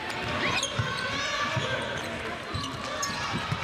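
Basketball dribbled on a hardwood court, with a few ball bounces, sneaker squeaks and a steady murmur of crowd voices.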